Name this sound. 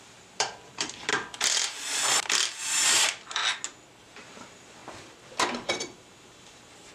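power tool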